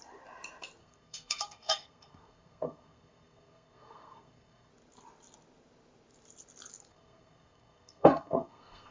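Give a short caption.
Kitchen handling sounds: scattered sharp clinks and knocks of a glass jar and a spoon against a glass mixing bowl, with softer scraping as sugar-cookie dough is stirred.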